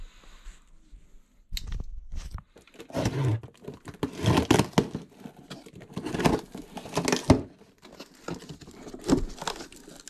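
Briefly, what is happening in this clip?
Cardboard box of a new furnace blower motor being opened and unpacked by hand: irregular rustling, crinkling and tearing of cardboard and wrapping, in uneven bursts with short pauses.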